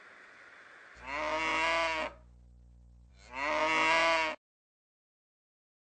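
A cow mooing twice, each call about a second long with a gap of about a second between them; the sound cuts off abruptly after the second moo.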